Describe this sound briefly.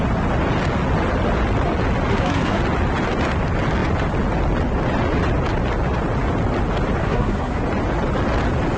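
Steady, loud wind rush buffeting the microphone of a KTM RC125 motorcycle ridden at highway speed, around 80 to 95 km/h, with the motorcycle's running noise blended into it.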